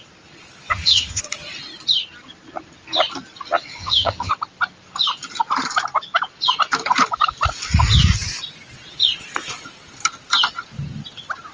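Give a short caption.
Female chukar partridge calling: runs of rapid clucking notes mixed with short, falling high chirps, repeated throughout, faint.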